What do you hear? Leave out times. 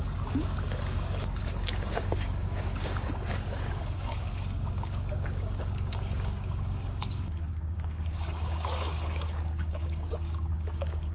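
Seawater trickling and lapping among concrete tetrapod blocks, with a steady low rumble and scattered small clicks and knocks.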